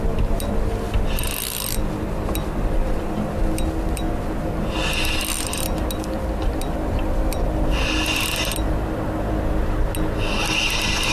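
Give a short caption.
Spinning reel working during the fight with a hooked walleye.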